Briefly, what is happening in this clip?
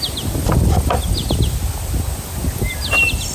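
Knife cutting through firm watermelon rind on a wooden board, a run of short crisp chops and knocks, with birds chirping now and then.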